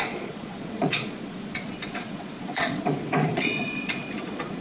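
Light metallic clicks and taps as a hex key works at the bolts of a bicycle's rear disc-brake caliper to loosen them, about five irregular clicks with the loudest a little before the midpoint. A brief high metallic ring sounds about three and a half seconds in.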